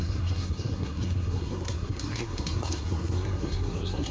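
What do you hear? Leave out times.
Outdoor ambience at the water's edge.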